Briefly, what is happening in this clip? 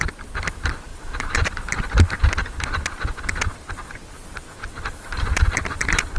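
Mountain bike riding down a rough dirt singletrack: a constant stream of rattles and clicks from the bike over bumps, over a low rumble on the microphone.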